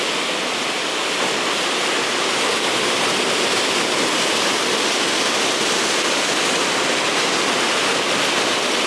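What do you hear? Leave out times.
Ocean surf washing over and breaking around shoreline rocks.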